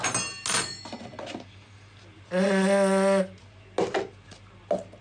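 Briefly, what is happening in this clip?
Thin clear plastic bottle crinkling and crackling as it is cut apart, with many sharp snips and clicks.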